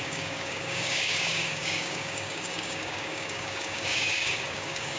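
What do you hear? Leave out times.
Samosas deep-frying in hot ghee.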